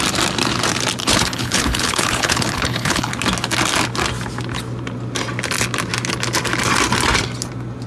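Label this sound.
plastic bag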